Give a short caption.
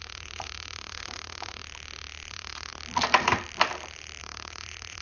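Drive chain and steel front sprocket of a Yamaha FZ1 clicking faintly as they are handled and worked off the output shaft.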